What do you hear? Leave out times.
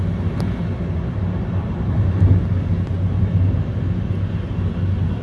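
Running noise heard inside an InterCity passenger coach: a steady low rumble of wheels on rail with a hum.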